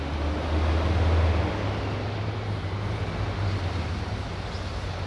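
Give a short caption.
Heavy diesel trucks' engines running as they pass and pull away: a steady low drone.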